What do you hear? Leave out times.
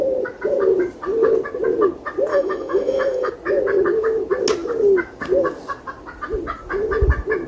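Chickens clucking, a long run of short, quick notes, with a couple of faint clicks.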